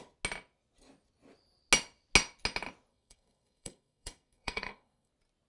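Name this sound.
hammer on anvil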